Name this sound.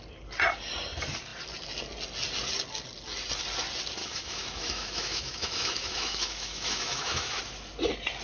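bubble wrap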